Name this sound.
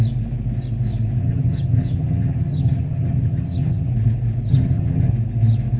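car engine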